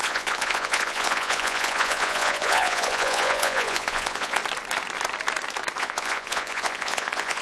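Audience applauding steadily, with a few voices calling out briefly near the middle.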